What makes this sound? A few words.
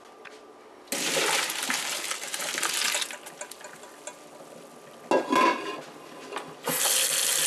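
kitchen tap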